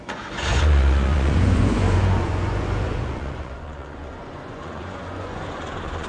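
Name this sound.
car engine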